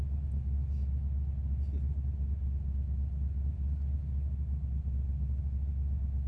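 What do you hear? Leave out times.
HDT VH Commodore Group 3's Holden V8 heard from inside the cabin, running at a steady, unchanging pace as a deep, even drone.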